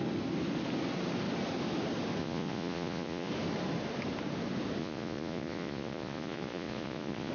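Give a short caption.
Steady rushing outdoor noise of wind and moving water, with a few light clicks.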